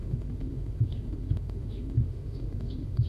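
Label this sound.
owl nestling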